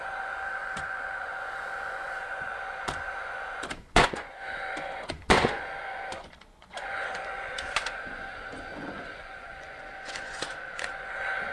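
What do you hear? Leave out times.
Paslode cordless framing nailer driving nails into a wooden top plate.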